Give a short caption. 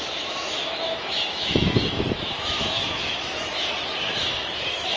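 Steady background chatter of small birds chirping.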